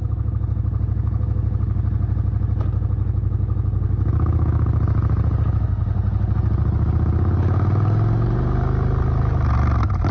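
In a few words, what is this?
motorcycle engine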